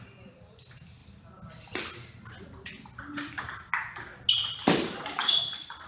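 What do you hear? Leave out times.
Table tennis rallies: the ball clicking off rubber paddles and bouncing on the table in quick exchanges, with short pauses between points.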